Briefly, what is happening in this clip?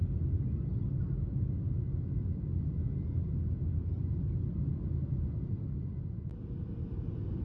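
Jet airliner cabin noise: the engines and airflow make a loud, steady low rumble.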